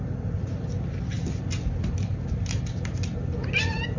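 A domestic tabby-and-white cat giving a short rising meow near the end, after a few faint light ticks.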